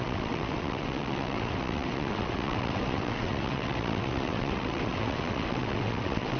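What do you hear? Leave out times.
Flex-wing microlight trike in cruising flight: a steady rush of wind over a wing-mounted camera, with the even drone of the pusher engine and propeller underneath.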